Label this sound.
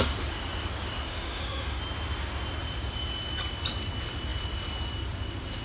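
knock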